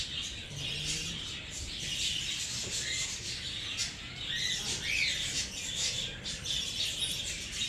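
A mixed colony of red-eyed lovebirds and cockatiels chattering: a dense, shrill twittering with scattered chirps, and two louder rising-and-falling whistled notes about seven and a half seconds in.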